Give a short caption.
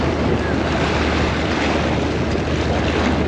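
Sea waves washing and splashing against the jetty rocks in a steady wash, with wind rumbling on the microphone.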